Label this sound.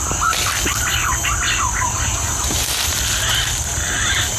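bird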